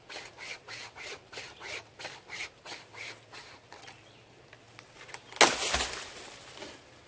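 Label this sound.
wire saw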